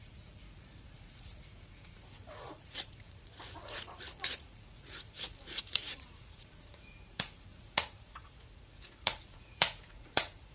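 Pieces of rohu fish being scraped and cut against a boti, the upright curved kitchen blade: about a dozen sharp wet clicks and scrapes over a faint steady high hiss, breaking off abruptly near the end.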